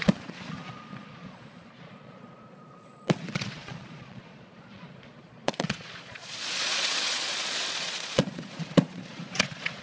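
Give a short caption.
Aerial fireworks shells bursting in a display: dozens of sharp bangs at irregular intervals, often several in quick succession.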